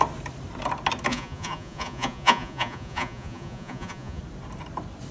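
Small metal clicks and taps of a Singer C5200 sewing machine's bobbin case and hook being handled and fitted by hand; irregular and frequent for about three seconds, then only a few more.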